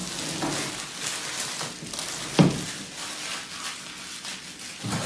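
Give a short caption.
Thin plastic shrink-wrap film crinkling and crackling as it is peeled off a box and crumpled in the hands.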